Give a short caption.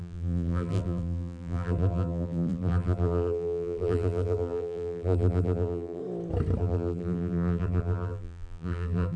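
Lions feeding on a zebra carcass, growling in a continuous low rumble.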